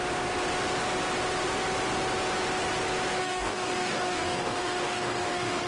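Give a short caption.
The RC Icon A5 model airplane's motor and propeller whine at a steady pitch over a loud hiss of rushing air, picked up by the camera strapped to the plane.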